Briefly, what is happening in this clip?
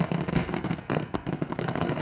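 Daytime aerial fireworks: a dense, continuous run of rapid bangs and crackling reports from shells bursting overhead, with no real pause.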